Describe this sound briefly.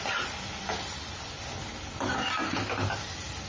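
Steel spatula scraping and knocking against a steel kadhai while mashing and stirring thick vegetable bhaji into the masala, over a steady sizzle from the pan.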